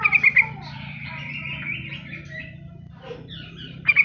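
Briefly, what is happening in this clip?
Yellow-vented bulbul calling.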